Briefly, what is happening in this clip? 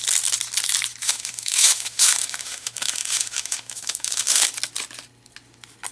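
Foil wrapper of a trading-card pack crinkling as it is opened by hand, in repeated flurries.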